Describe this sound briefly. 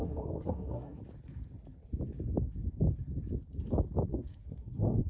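Two large dogs play-fighting, with low growling and scuffling in rough, uneven pulses.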